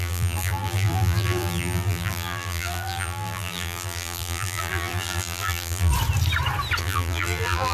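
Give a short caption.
Backyard chickens clucking, with scattered sharp clicks throughout.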